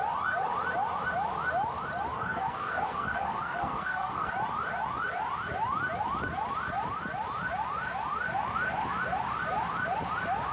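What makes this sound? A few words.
ambulance siren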